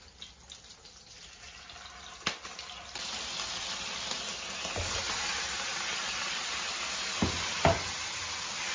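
Chunks of shark meat tipped into hot oil in a wok, setting off a loud, steady sizzle about three seconds in that keeps going. Two short knocks sound near the end.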